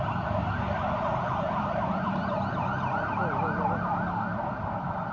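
Ambulance siren yelping: a fast rising-and-falling wail, about three sweeps a second, clearest in the middle, over the steady rumble of street traffic.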